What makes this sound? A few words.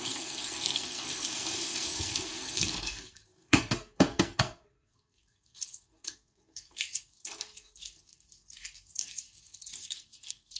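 kitchen faucet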